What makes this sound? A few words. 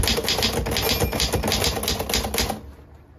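typewriter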